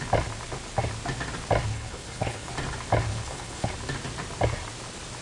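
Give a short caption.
Schacht spinning wheel being treadled with the flyer and bobbin spinning under Scotch tension.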